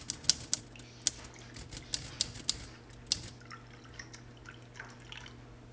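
Typewriter keys clacking in quick irregular strokes, stopping about three and a half seconds in. Then coffee is poured from a pot into a mug with a faint trickle.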